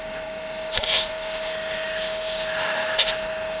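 A variable-speed DC motor on a knife-sharpening machine runs steadily, spinning its wheels with an even hum. There is a light click about a second in and another near the end.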